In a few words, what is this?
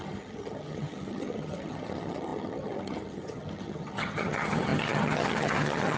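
applause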